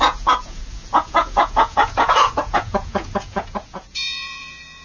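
A rooster clucking in a quick run of short clucks, about five a second, louder at first and fading away by about three and a half seconds in.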